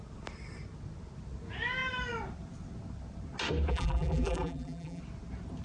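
Ragdoll cat meowing: the tail of one call right at the start and a second rising-and-falling meow about one and a half seconds in. About three and a half seconds in come three quick, loud thumps.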